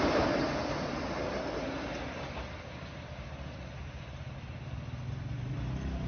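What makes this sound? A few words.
passenger train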